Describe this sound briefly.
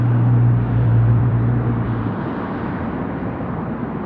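Engine and propeller of a 1965 Cessna 182H Skylane at climb power just after takeoff: a six-cylinder Continental O-470 driving a constant-speed prop.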